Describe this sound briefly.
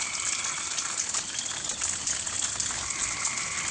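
Steady rain falling at night: an even hiss with scattered ticks of drops.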